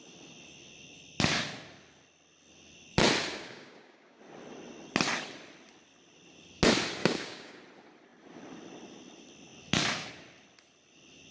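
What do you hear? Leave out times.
Steady high chirring of night insects.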